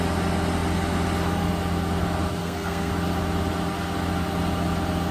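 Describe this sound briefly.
Concrete pump truck's diesel engine running with a steady low drone, driving the hydraulics as the boom unfolds and swings into position.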